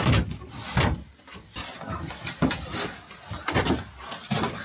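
Scattered knocks and bumps of gear and fittings being handled in a small enclosed room, loudest in the first second, then a few sparser thuds.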